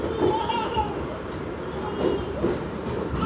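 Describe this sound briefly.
New York City Transit R62A subway car running through a tunnel at speed, with a steady running noise from wheels on rail.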